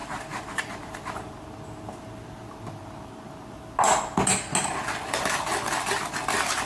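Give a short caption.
Wire whisk beating flour into a cake batter of eggs, sugar and melted butter in a bowl: quick, rapid strokes in three spells with short pauses between.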